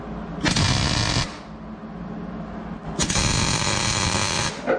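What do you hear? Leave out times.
Wire-feed MIG welder arcing in two tack welds on steel brackets, tacking nuts on.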